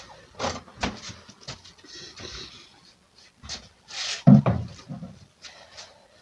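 Light knocks and clatter of kitchenware being moved and set down, with a louder knock and thud about four seconds in as a plastic basin is put down.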